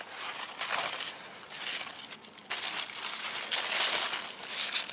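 Cucumber leaves and vines rustling and crinkling as a hand pushes through them and turns them over close to the microphone, in uneven bouts with small crackles.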